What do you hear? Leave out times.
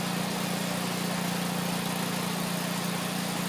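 Briggs & Stratton 8 hp OHV single-cylinder engine running steadily at idle. The engine is run on used oil to rinse water-contaminated, milky oil out of its crankcase.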